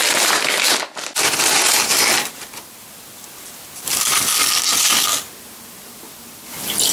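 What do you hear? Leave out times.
A plastic biscuit bag crinkling in three short bursts.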